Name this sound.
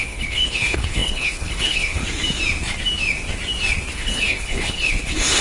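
cat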